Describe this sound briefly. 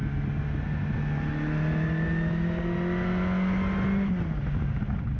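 Maserati Birdcage race car engine at high revs, heard from the cockpit.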